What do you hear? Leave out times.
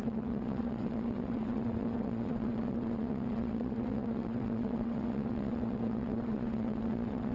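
E-flite Apprentice RC plane's electric motor and propeller humming steadily in flight, heard from a camera on the plane with a heavy rush of air.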